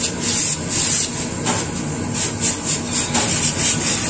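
Steam iron hissing in short, repeated spurts of steam, roughly two a second, as it presses wool fabric, over a steady low mechanical hum.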